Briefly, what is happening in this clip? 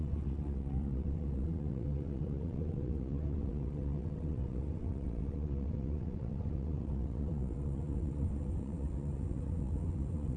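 Steady low rumble with a faint constant hum, as heard on board a moving vehicle.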